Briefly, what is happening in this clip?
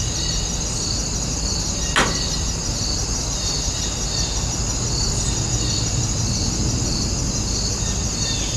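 Crickets chirring steadily with a regular pulsing chirp.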